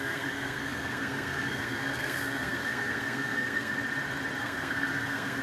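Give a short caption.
Turmeric grinding machine (pulverizer with its electric motor and blower) running: a loud, even machine noise with a steady high whine that does not change.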